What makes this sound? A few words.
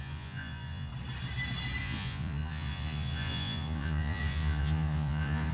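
freight train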